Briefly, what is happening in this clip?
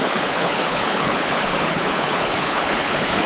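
Shallow rocky creek running over stones and riffles: a steady, even rush of water.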